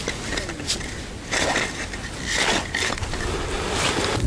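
A few light clicks and two short scraping, crunching sounds from handling a homemade wooden ice-fishing rod and its wire stand on the ice.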